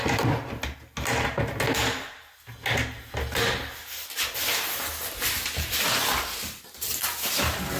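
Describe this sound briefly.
Irregular knocks, thuds and clatter from working on a particleboard bathroom vanity cabinet, its doors and fittings.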